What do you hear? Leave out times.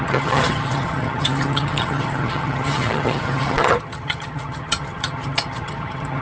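Wet hands rubbing and lathering a bar of soap over a basin of water: soft wet squishing and crackling with scattered small clicks, over a steady low hum.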